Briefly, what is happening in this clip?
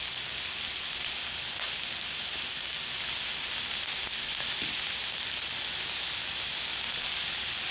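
Sweet potato stems and onion sizzling in a nonstick wok as they are stir-fried.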